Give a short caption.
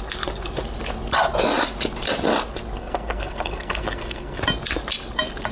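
Close-miked eating of rice noodles in broth.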